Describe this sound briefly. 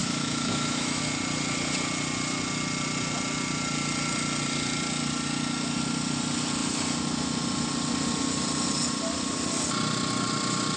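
Matsumoto MGG2000i inverter generator's 79cc four-stroke OHV engine running steadily.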